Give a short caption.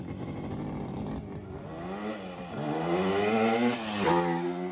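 Customized Yamaha RXG 135 two-stroke motorcycle being ridden.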